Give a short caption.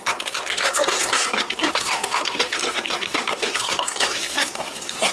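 A person slurping instant ramen noodles.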